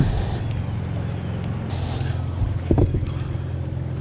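Steady low hum of a boat motor, with short rustles and two quick knocks about three seconds in.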